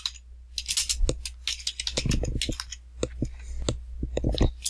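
Computer keyboard typing and mouse clicks: a run of quick, irregular clicks.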